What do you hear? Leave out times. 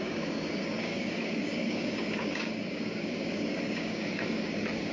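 JCB 3DX backhoe loader's diesel engine running steadily under load as the backhoe arm digs and swings soil, with occasional short sharp clicks and knocks over it.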